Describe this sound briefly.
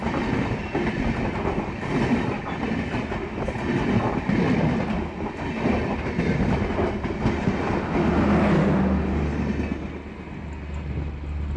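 Passing LHB Shatabdi express train.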